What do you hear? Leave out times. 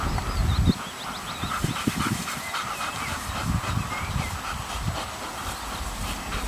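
Dogs panting and whining softly as they sniff and circle each other.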